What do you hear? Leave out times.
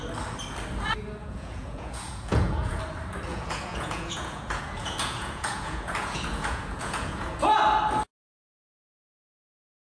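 Table tennis rallies: the celluloid ball clicking off the rackets and bouncing on the table in a quick string of sharp ticks, with brief breaks between points, in a reverberant hall.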